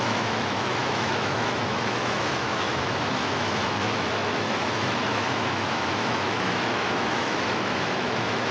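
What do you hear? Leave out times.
Steady city noise, a wash of distant traffic.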